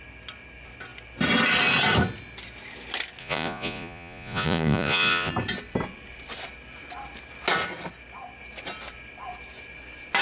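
Pieces of scrap steel tubing scraping and clanking as they are picked over, lifted and set down on the saw bench: a longer scrape, a knock with a short metallic ring, and a few sharp clicks spread out.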